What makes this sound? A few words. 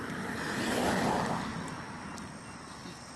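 car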